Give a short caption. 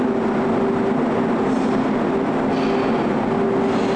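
Car ferry's engines running steadily while under way, heard on board as a constant drone with a low hum.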